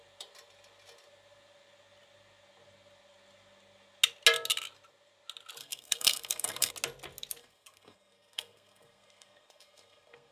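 A die-cast Hot Wheels toy car drops onto the steel cutter discs of a small twin-shaft shredder with a sharp metallic clang. About a second later it rattles and crunches in the blades for roughly two seconds, over the steady hum of the shredder's motor, with a few scattered clicks.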